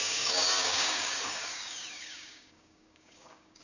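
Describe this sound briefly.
Makita cordless drill driving a socket on a damper's drive shaft fitting: the motor whines up sharply, runs briefly.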